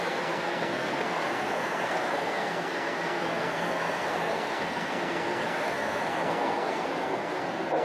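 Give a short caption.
Subway train pulling out along the platform.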